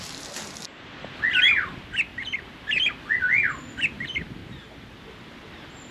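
A songbird singing a run of short, quickly rising and falling chirps and warbling notes, with a few thin high whistles, for about three seconds, then falling silent.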